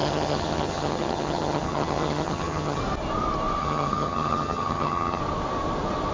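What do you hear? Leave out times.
Motorcycle being ridden at speed.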